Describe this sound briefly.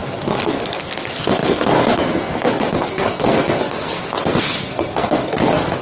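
Many fireworks and firecrackers going off at once: an unbroken, irregular barrage of bangs and crackling.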